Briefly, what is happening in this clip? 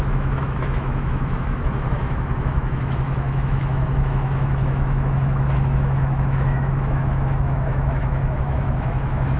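A steady low motor drone running at an even level throughout, over a faint outdoor background.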